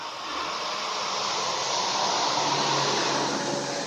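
A vehicle passing on a wet road, its tyre hiss swelling to a peak about 3 seconds in and fading near the end, over a faint low engine hum.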